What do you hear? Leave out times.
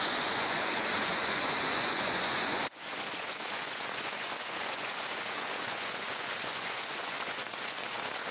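A small waterfall rushing over rocks, a steady loud noise.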